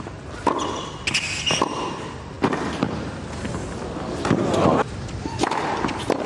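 Tennis ball struck by racket strings and bouncing on a hard court during a serve and short rally, heard as scattered sharp pops.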